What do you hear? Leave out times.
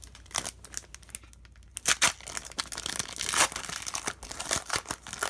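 Foil wrapper of a Panini Excalibur basketball card pack being torn open and crinkled by hand.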